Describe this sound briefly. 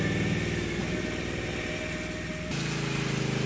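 Indian Scout Bobber motorcycle's V-twin engine running as it is ridden.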